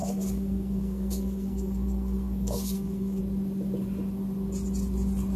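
A steady low hum with a few faint short clicks.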